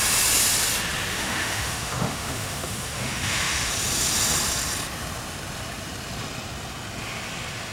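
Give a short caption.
Alco Type 70 steam locomotive letting off steam low at its cylinders: loud hissing in four bursts over a steady background hiss, with a few light metallic clicks.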